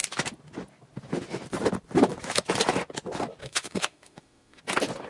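Clothes and small items rustling and knocking as they are packed into a backpack: irregular handling noises with a few small clicks.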